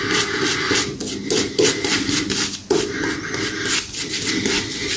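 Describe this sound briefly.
Semogue 820 boar-bristle shaving brush working lather of Moon Soaps Bixby soap over the face: a crackly, wet rubbing, broken by a few short pauses between strokes.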